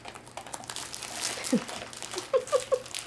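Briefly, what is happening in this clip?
Plastic gift wrapping crinkling and tearing in irregular crackly bursts as a German shepherd tugs it off a present with its teeth.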